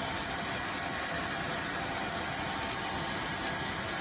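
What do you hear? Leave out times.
Small toilet-tissue band saw cutting machine running steadily: a constant hiss with a faint steady whine from its electric motor and blade.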